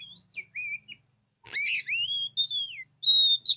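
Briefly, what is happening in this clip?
Oriental magpie-robin singing: loud, varied whistled phrases of rising and falling notes, coming in bursts with short pauses between them.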